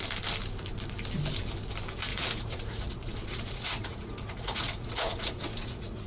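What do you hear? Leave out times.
Foil trading-card pack wrapper being torn open and crinkled by hand as the cards are slid out: irregular crackling and rustling.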